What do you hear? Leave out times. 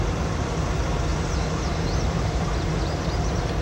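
Southern 2-8-2 steam locomotive No. 4501 and its passenger train approaching in the distance, heard as a steady low rumble with no distinct exhaust beat.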